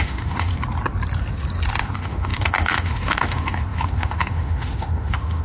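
A Doberman chewing and biting, with a few sharp crunches of its teeth, the loudest cluster about two and a half seconds in.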